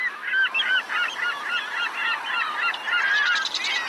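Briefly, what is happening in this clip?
A large flock of birds calling, many short wavering calls overlapping without a break, swelling louder a few times.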